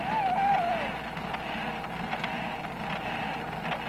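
A young child's short, wavering vocal sound, followed by a few faint clicks, over the steady hiss of an old home-video soundtrack.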